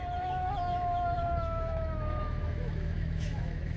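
A rooster crowing once: one long held call that sags slightly in pitch and fades out after about three seconds, over the low murmur of a crowd.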